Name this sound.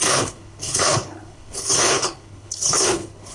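kitchen knife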